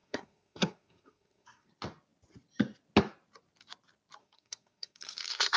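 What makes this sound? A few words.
card pack wrapper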